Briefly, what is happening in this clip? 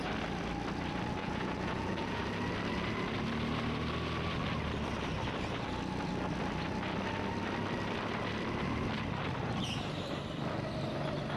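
Go-kart engine running under racing load, heard from on board the kart.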